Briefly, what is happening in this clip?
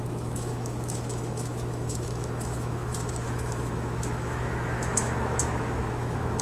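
Small, quick clicks and ticks of hands rolling sticky peanut butter cookie dough into balls.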